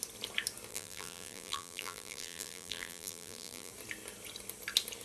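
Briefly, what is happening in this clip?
A kitchen faucet running a thin stream into a stainless steel sink, with irregular sharp drip-like ticks and small splashes throughout.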